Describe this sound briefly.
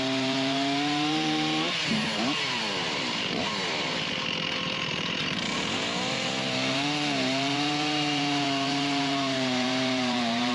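Stihl chainsaw bucking Osage orange (hedge) firewood rounds, with steady engine noise before and between the cuts.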